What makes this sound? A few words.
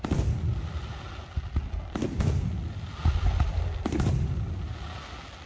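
fireworks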